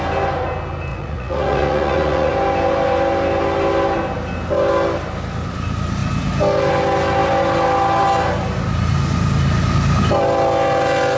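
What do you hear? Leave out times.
Union Pacific diesel locomotive's multi-chime air horn sounding a series of long blasts with one short blast, over the low rumble of the approaching locomotives, which grows louder.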